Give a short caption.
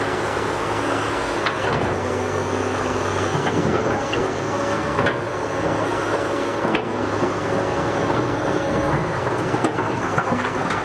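Heavy excavator's diesel engine running steadily under load as it works broken rock.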